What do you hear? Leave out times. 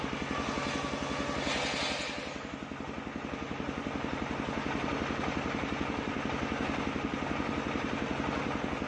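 Circular sawmill machine running with a steady, continuous machine drone.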